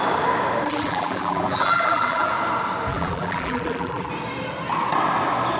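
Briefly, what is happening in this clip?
Indoor handball rally: the small rubber ball is struck by hand and smacks against the wall and floor again and again, with sneakers squeaking on the court between hits, all echoing in a large hall.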